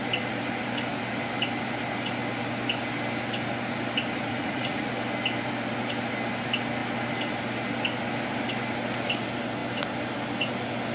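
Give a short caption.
Stopped bus idling, heard from inside the cabin as a steady low hum.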